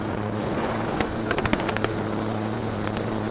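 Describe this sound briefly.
Durafly Tundra model plane's electric motor and propeller, heard from the onboard camera, running steadily with a hum and a thin high whine over wind rush.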